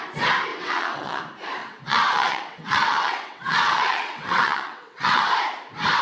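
A school kapa haka group of children performing a haka: many young voices shouting a rhythmic chant in unison, with a loud shouted phrase roughly once a second.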